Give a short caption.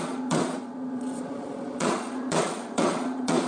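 Steel hammer blows on a sheet-steel patch plate welded to a mower deck, bending it over the deck's curved front edge.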